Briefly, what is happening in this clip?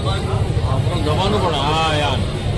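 Indistinct voices of a small outdoor gathering over a loud, constant low rumble.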